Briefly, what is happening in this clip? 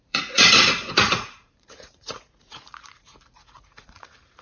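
Glossy slime poked, squeezed and stretched by hand: irregular sticky clicks and pops.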